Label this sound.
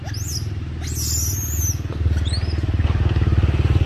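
motorcycle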